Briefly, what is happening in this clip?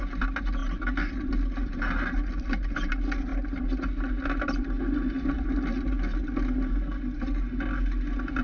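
Snowmobile engine running steadily while pulling a sled loaded with firewood logs over snow.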